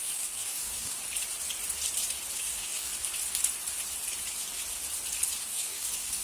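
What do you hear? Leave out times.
Heavy, steady rain with no wind, with sharp hits of drops on a concrete wall ticking through the hiss.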